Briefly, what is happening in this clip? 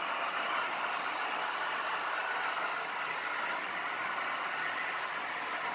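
Märklin HO model trains running around the layout.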